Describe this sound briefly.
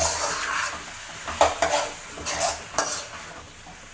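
A spatula stirring and scraping thick chicken masala around a metal kadai in repeated uneven strokes, with a light sizzle from the pan.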